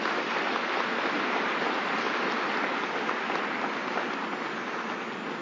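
Audience applauding: a steady clatter of many hands clapping that eases slightly toward the end.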